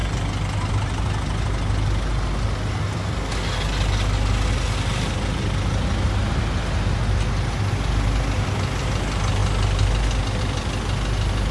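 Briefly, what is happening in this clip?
Minibuses and cars driving slowly past.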